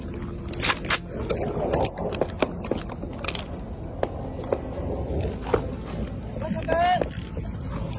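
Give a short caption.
Rough handling noise from a phone being moved and rubbed, with scattered knocks and scrapes, over the low rumble of a vehicle.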